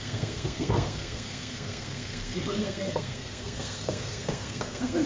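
Meat sizzling as it sautés with onion and garlic in an aluminium pot, being stirred and turned. There is one sharp knock about half a second in and a few lighter clicks later on.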